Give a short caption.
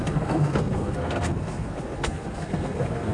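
Open coach of a 2 ft narrow-gauge train riding along the line: a steady rumble of the wheels on the rails, with irregular clicks and knocks from the running gear.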